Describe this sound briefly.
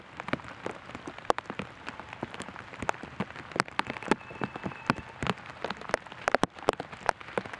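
Rain falling.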